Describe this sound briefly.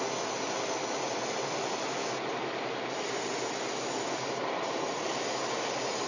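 Airbrush hissing steadily as it sprays primer onto plastic model parts, over the steady rush of a spray booth's exhaust fan. The hiss cuts out briefly several times when the trigger is let off, while the fan keeps running.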